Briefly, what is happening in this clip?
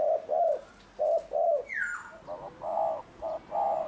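Spotted dove giving its bowing coo over and over.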